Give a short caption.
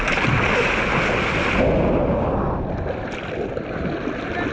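Sea water rushing and sloshing close around a helmet-mounted GoPro at water level, with wind buffeting the microphone.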